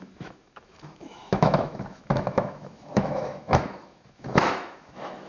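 Hard plastic Milwaukee PACKOUT tool box knocking against another as it is lifted and set onto the stack, a run of about seven clunks and clicks over three seconds as it seats and latches on.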